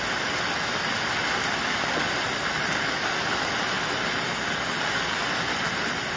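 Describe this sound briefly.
Soldering torch flame hissing steadily.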